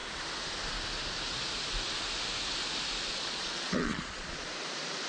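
Small waterfall pouring into a shallow stream pool: a steady rush of falling water. A brief short sound about four seconds in.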